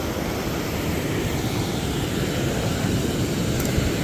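Steady rushing roar of water pouring over a low dam spillway into a rocky stream.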